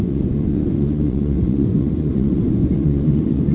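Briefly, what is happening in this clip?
Steady low rumble inside the cabin of a Boeing 737-700 taxiing, from its CFM56-7B engines at low thrust and the rolling wheels, even in level throughout.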